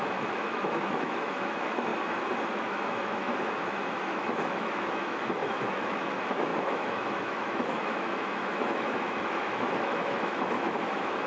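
Inside a Tobu 30000 series electric commuter train's motor car, running steadily: a continuous rumble of wheels on rail with a faint steady high tone above it.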